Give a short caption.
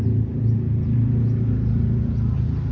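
An engine running steadily with a low rumble, slowly growing quieter.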